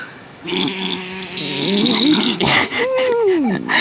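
A person's voice making wordless noises: a wavering, hummed sound, then a sharp click, then one long whine that rises and falls in pitch.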